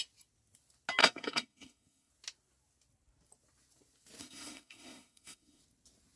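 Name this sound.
dishes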